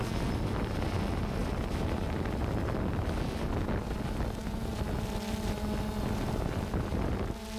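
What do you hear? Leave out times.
DJI Phantom 2 quadcopter's motors and propellers buzzing steadily in flight, their pitch shifting as it manoeuvres, with wind rushing over the microphone.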